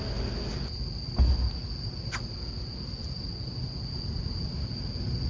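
Crickets trilling in one steady high-pitched tone over a low background rumble, with a single soft thump about a second in and a brief click a second later.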